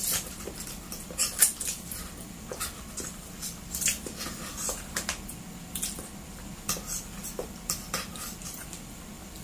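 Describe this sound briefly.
Forks clinking and scraping on plates while eating spaghetti: irregular light clicks, a few louder ones, over a steady low hum.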